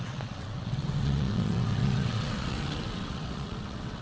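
A motorcycle engine running close by, getting louder about a second in and then easing off, over a steady hiss of rain on a wet road.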